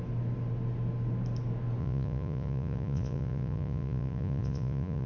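A few faint computer mouse clicks, three short pairs spaced about a second and a half apart, over a steady low hum.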